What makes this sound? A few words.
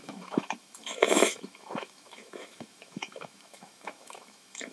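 eating noodles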